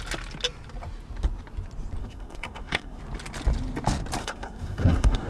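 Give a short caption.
Scattered clicks, taps and rustles of small objects being handled inside a pickup truck's cab, coming at an irregular pace.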